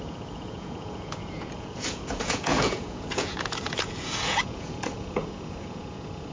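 Handling noise close to the microphone: a flurry of rustles and clicks, loudest about two and a half seconds in, with a short scraping rise near the end of the flurry.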